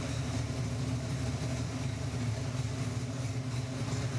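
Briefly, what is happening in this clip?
Chevy 427 cubic-inch small-block stroker V8 with FiTech fuel injection, running on an engine dyno.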